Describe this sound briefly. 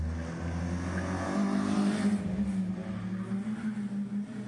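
Rally car engine revving hard, getting louder as the car comes closer.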